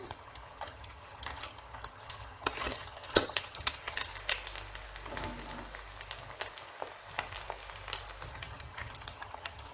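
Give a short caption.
Wooden spoon stirring cooked fried rice in a stainless steel pot.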